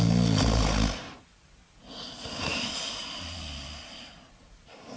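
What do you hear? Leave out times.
A person snoring.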